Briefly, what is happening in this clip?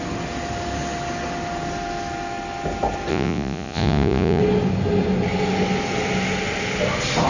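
Automatic-feeding CNC woodworking router at work: its motors run steadily with a faint whine.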